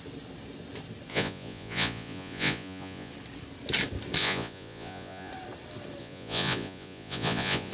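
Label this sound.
vegetable cutting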